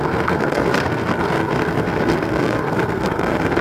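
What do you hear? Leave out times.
Steady rumble of tyres on tarmac and wind while riding a bicycle, with a few sharp clicks and knocks scattered through.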